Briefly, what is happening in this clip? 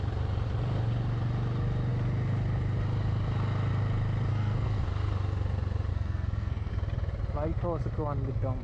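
Motorcycle engine running steadily while riding along a rough dirt track, its note dipping and picking up again a few times, under a steady hiss of wind and road noise.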